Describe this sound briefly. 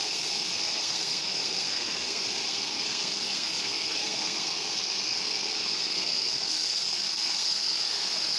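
Band sawmill running and sawing through a mahogany beam: a loud, steady machine noise with a strong high hiss, shifting slightly in tone a few times as the cut goes on.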